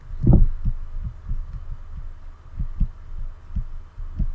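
Soft, low thuds from a stylus tapping and stroking on a tablet while handwriting, about three a second and unevenly spaced, the strongest about half a second in.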